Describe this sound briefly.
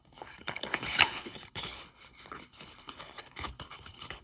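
Cardboard perfume box being handled and opened: scraping and rustling of the card as the flaps are worked and the contents slid out.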